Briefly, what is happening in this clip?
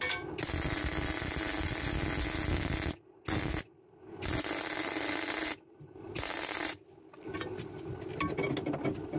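MIG welder seam welding steel chassis sections.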